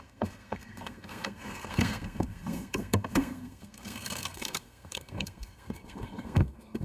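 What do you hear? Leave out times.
Close rustling, rubbing and knocking of a phone's microphone against cardboard and clothing as a person shifts about inside a cardboard box.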